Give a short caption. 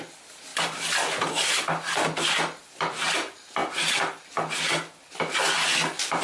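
Metal bench plane taking shavings off a wooden board in repeated strokes.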